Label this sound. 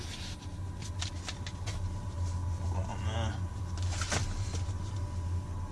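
van engine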